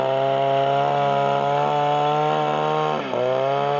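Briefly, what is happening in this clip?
Echo SRM-250si string trimmer's small two-stroke engine cutting grass.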